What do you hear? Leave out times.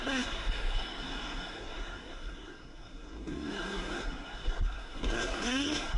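Yamaha dirt bike engine revving up and down under the rider's throttle.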